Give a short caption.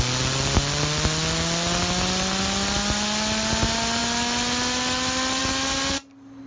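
Compressed air hissing from a blow nozzle onto a copper DH29 Zaftig bi-spinner.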